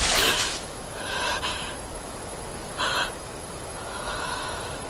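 The tail of a loud, sudden hit dies away in the first second, then faint short breaths follow, with a sharp gasp about three seconds in.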